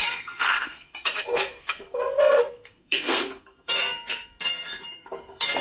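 A spoon stirring a masala in a cooking pan, knocking and scraping against the pan in irregular clinks about two a second, each with a short metallic ring.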